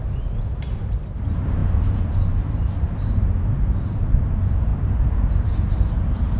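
Small birds chirping over and over, short high calls, over a steady low rumble.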